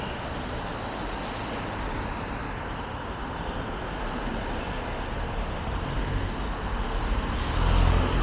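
Steady street traffic noise, swelling as a car drives past close by about seven and a half seconds in.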